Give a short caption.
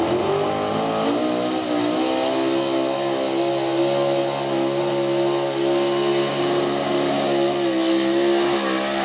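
Gas-engined 4x4 pulling trucks at full throttle dragging a weight-transfer sled.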